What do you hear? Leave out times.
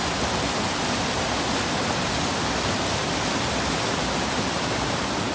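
Mountain creek rushing in white water over granite slabs.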